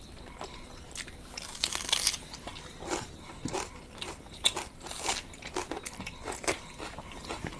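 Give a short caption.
Close-miked eating of chicken curry with rice by hand: chewing, wet mouth clicks and lip smacks, with fingers squelching rice and curry on metal plates.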